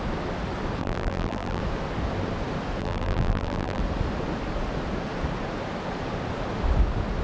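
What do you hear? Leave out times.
Strong wind rushing over the microphone: a loud, steady roar with uneven low buffeting.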